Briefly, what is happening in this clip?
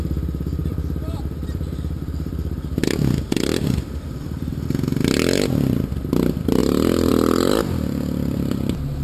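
Off-road vehicle engine idling steadily.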